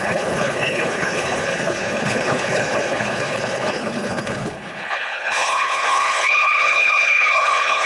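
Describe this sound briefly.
Steam train running with a steady rumbling hiss.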